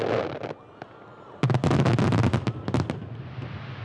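Fireworks display: a burst of bangs and crackling at the start, then after a short lull a dense volley of sharp bangs for about a second and a half as gold aerial shells and fan-shaped fountains go off together, dying away into a rolling rumble.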